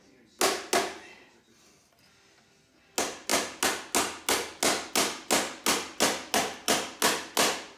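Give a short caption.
Hand hammer pounding the bent metal chain case of a front-tine tiller against an anvil to straighten it.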